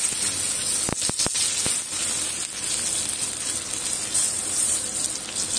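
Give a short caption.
Butter sizzling as it melts on a preheated oval sizzling plate.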